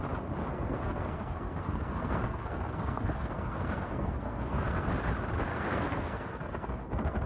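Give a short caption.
Wind buffeting the microphone over the low rumble of a moving vehicle on the road, with louder gusts now and then.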